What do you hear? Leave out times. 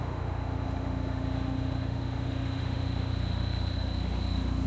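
Turbocharged car engine running with a high, steady turbo spool whistle over the engine note.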